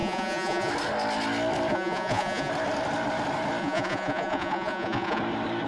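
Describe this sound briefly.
Performance cars accelerating hard away from a meet one after another, among them a Porsche 911 GT3 RS and an Audi RS3. Each engine revs up in rising sweeps through the gears.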